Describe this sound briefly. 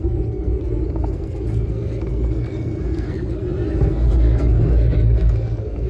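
Heron-Poma chairlift running, heard from the chair.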